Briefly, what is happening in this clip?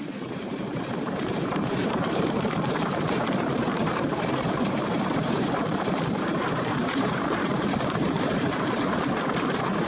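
Passenger train running on the rails, heard from an open carriage window: a steady, loud rumble of wheels on track mixed with rushing wind.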